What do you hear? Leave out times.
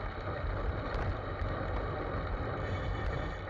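Wind rumble over the microphone of a bicycle-mounted camera, together with tyre and road noise from riding, swelling and fading as speed and gusts change. There are a few sharp knocks.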